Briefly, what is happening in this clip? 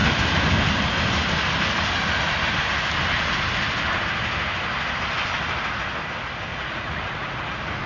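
Freight train of gondola wagons rolling past on the rails, the wheels running over the track in a steady loud rush.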